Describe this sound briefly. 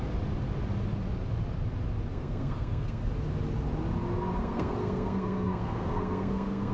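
Mazda MX-5 NB's 1.8-litre four-cylinder engine heard from inside the cabin, revving up and falling back again and again as the car is drifted.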